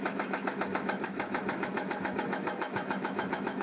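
Rock-breaker excavator machine sound: a rapid, even knocking about ten beats a second over a steady engine hum.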